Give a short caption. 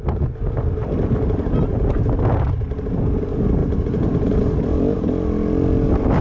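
Dirt bike engine running under changing throttle as it is ridden along a desert trail, with wind buffeting the helmet-mounted microphone and a few sharp knocks.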